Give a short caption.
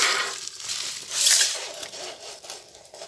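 Plastic bubble wrap rustling and crinkling as it is handled, with the cardboard box rubbing against the table.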